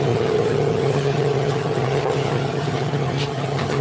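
Steady mechanical hum of an open soda vending machine, typical of its refrigeration unit running, with a single short knock about two seconds in.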